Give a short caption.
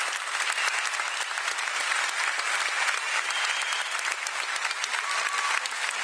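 Large audience applauding steadily in a hall.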